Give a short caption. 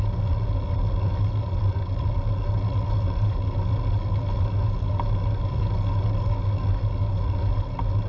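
Steady low rumble of road and tyre vibration and wind from a road bike climbing on tarmac, picked up by a bike-mounted GoPro Hero4, with a faint steady hum above it.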